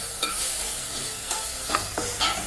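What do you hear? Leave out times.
Bitter gourd leaves and masala sizzling in oil in a clay pot, stirred with a metal spoon that scrapes the pot and gives several short knocks against its side.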